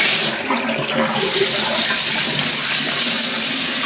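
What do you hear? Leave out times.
Kitchen tap running into a stainless steel sink, the water splashing over a hand.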